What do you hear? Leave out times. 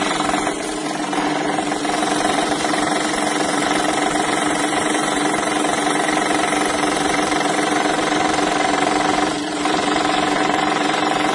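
Scroll saw running.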